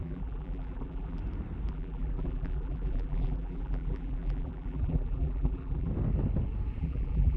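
Wind buffeting the microphone of a bike-mounted camera riding in a road cycling bunch: a steady low rumble of wind and road noise, with a few faint ticks in the first half, getting louder over the last few seconds.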